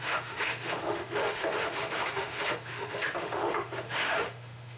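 Small carbide edge plane scraping along the edge of a white oak board in a quick run of short strokes, cutting a round-over. The strokes stop about four and a half seconds in.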